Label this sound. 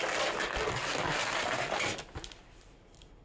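balloons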